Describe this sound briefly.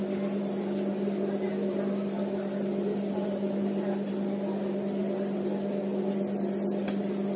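Steady low electrical hum at one unchanging pitch with a few fainter overtones above it, with a couple of faint ticks.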